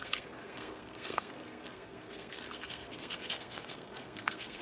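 Small toothbrush scrubbing a dog's teeth: faint, quick brushing strokes of bristles on enamel, with a few sharper ticks.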